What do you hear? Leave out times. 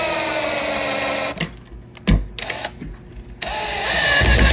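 Cordless drill driving screws through a caster wheel's metal bracket into particleboard.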